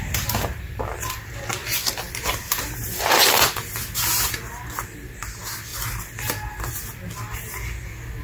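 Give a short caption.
Paper handling in a handmade spiral-bound paper journal: pages, envelopes and picture cards being lifted, flipped and slid, in light rustles and clicks.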